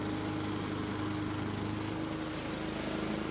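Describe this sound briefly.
Honda walk-behind lawn mower's single-cylinder four-stroke engine running steadily as the mower cuts through a thick layer of fallen leaves on grass.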